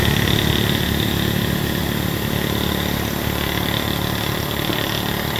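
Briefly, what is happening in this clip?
Motor vehicle engines on the road passing by.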